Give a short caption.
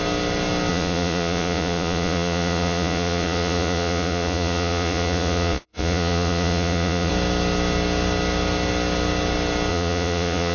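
Steady electrical hum made of several constant tones over hiss, from the playback of a VHS tape's blank stretch after the Paramount logo.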